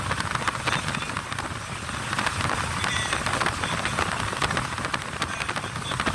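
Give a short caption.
Steady road and wind noise from inside a moving car: tyres rumbling on the road and air rushing past, with frequent small crackles.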